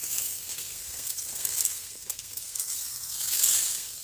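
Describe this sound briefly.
Leaves and dry palm fronds rustling and crackling as a person pushes through dense undergrowth.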